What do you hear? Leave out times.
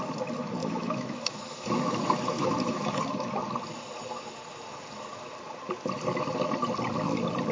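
Scuba regulator exhaust heard underwater.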